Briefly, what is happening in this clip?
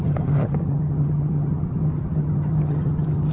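Steady low drone of a jet airliner's cabin in flight, the engines and air noise running at a constant level.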